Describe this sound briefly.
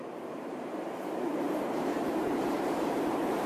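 Subway train passing through the station.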